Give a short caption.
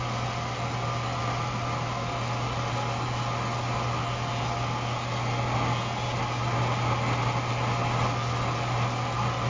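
Handheld laser paint-stripping system working on an aluminium aircraft panel.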